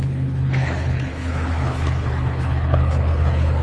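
Car engine idling: a steady low hum that holds at one level throughout.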